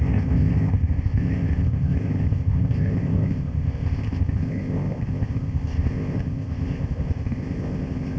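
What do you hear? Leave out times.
Honda Transalp 600's V-twin engine pulling the motorcycle up a steep, rocky dirt trail, the revs rising and falling over and over as the throttle is worked.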